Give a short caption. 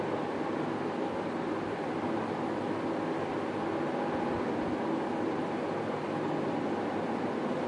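A steady, unchanging hum with a hiss over it, like a running machine.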